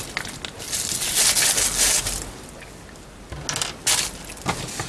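Paper rustling and crinkling as it is handled, with a couple of light knocks about three and a half seconds in after a brief quieter spell.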